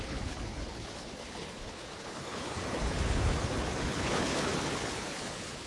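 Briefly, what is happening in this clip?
Ocean surf washing up the shore.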